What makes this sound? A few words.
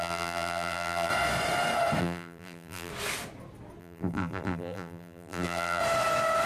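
electric screwdriver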